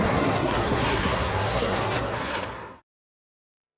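Steady outdoor background noise with a few faint clicks, fading out and cutting to silence about two and a half seconds in.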